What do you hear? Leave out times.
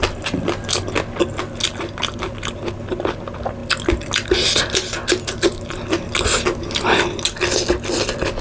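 Close-miked eating by hand: wet chewing and lip smacks as many small clicks, with fingers squishing curry into rice.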